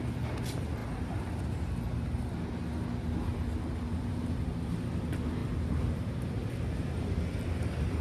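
City street ambience: a steady low hum of urban traffic, with a couple of faint clicks.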